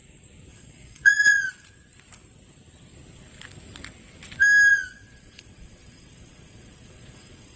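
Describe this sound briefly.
Bamboo muntjac (kijang) caller in the fawn-voice version being blown.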